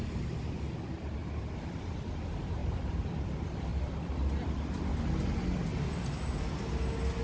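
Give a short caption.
City street traffic: buses and cars driving past on the road beside the pavement.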